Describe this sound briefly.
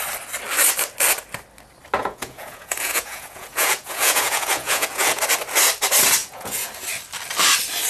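Packaging being handled: a cardboard box and polystyrene foam inserts scraping and rustling in irregular bursts as a boxed ceramic bowl is pulled out and unwrapped.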